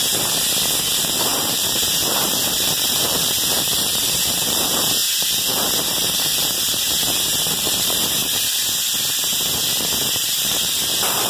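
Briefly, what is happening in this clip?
Binks 7E2 air-atomizing texture spray gun hissing steadily as it sprays orange peel drywall texture.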